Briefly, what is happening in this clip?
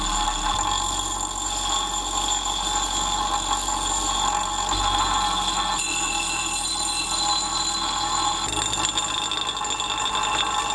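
Delta bench grinder running while the steel head of an old Craftsman hatchet is pressed against its wheel, a steady high-pitched grinding whine over the motor's hum, reshaping the head.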